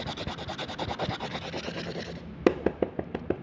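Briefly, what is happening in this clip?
Felt brush pen tip scrubbing rapidly back and forth on paper, a steady scratchy rubbing as colour is filled in.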